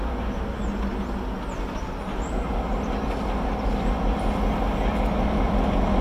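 Diesel freight locomotive approaching slowly, its engine drone growing gradually louder.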